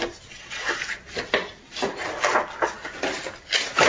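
Paper rustling as the pages of a spiral-bound coloring book are turned by hand: a series of soft swishes, the loudest about four seconds in.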